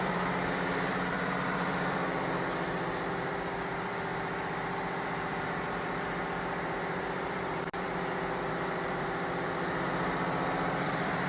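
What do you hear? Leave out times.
Ship's engine-room machinery running: a loud, steady din of marine diesel engines with several held hums layered over a dense rushing noise, unchanging throughout.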